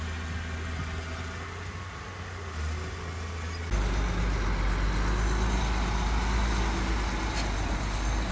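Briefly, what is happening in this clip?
Heavy diesel engine of earthmoving machinery running, with a steady low rumble and a pitch that wanders with the load.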